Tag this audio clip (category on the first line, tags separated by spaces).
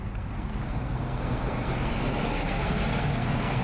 Sound effects > Vehicles
bus bus-stop Passing